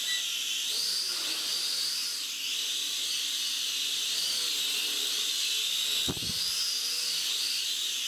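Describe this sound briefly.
Whine of a SKRC Q16 mini quadcopter's motors and propellers in flight, wavering up and down in pitch as the throttle changes.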